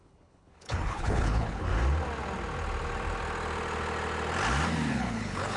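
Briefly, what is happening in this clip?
Cummins 5.9-litre inline-six turbodiesel: a few sharp clicks.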